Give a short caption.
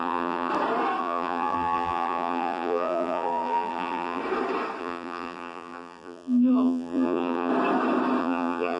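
Sitcom dialogue from a television's speakers, heard across a small room: characters' voices that dip briefly.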